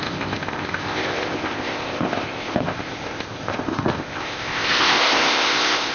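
Steady rain with scattered drop hits, and a loud rushing whoosh that swells about four and a half seconds in and fades near the end.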